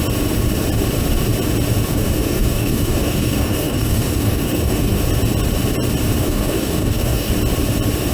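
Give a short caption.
Steady room tone: an even hiss over a low hum, with a few faint steady high whines and no distinct events.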